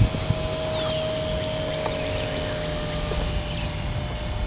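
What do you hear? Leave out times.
Electric motor and propeller of a Carl Goldberg Husky 400 radio-controlled park-flyer plane, a steady whine as it flies overhead, with low wind rumble on the microphone.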